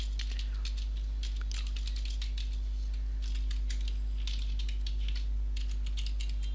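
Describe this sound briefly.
Computer keyboard typing: runs of quick keystrokes broken by short pauses, as a login name and password are typed. A steady low hum runs underneath.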